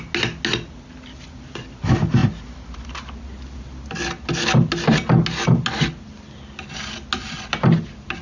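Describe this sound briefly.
Putty knife scraping and spreading paint across a painted wooden drawer front in quick repeated strokes.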